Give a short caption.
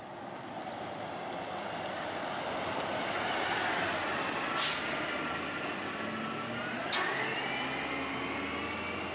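Diesel garbage trucks running as they drive past and pull into the yard.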